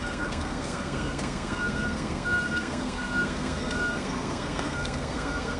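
A vehicle's reversing alarm beeping steadily, one high tone about three times every two seconds, over a low steady rumble.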